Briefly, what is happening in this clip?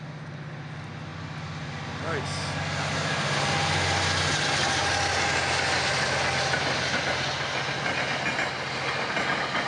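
A passing commuter train.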